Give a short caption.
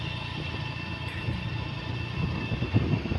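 Motorcycle engine running at cruising speed on the road, with wind gusting over the microphone.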